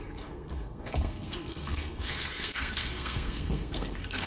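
Light rustling with scattered small clicks and taps from hands working on a TV and picking up its small parts, with a sharper click about a second in.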